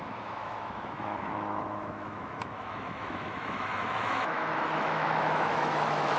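Classic cars driving along a road toward the camera: engine notes over tyre and road noise, growing louder. The engine note changes to a different, steadier tone about four and a half seconds in as another car comes through.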